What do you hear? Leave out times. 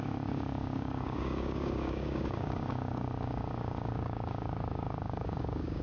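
Yamaha Raptor 700R quad and dirt-bike engines running under way, rising and falling in pitch as they rev.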